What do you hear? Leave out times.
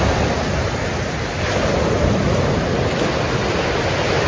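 Lake Michigan surf breaking and washing up on a sandy beach.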